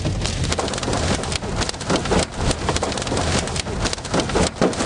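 Heavy storm rain pelting a car's windscreen and body, heard from inside the cabin: a dense, steady patter packed with many sharp hits on the glass.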